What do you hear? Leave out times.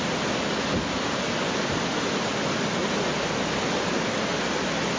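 Ahr river in flood: fast, swollen water rushing and churning over rapids, a steady dense rush of water.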